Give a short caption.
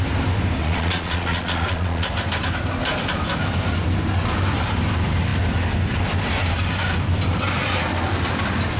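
Loaded coal hopper cars rolling slowly past on the rails: a steady heavy rumble with frequent clacks and knocks from the wheels and couplings.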